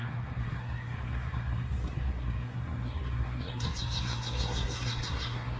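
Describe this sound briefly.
Songbirds calling over a steady low outdoor hum.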